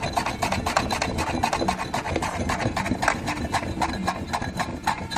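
Gritty scraping and rubbing of sand and dirt packed inside a quad's rear drum brake, in quick irregular strokes, a few a second.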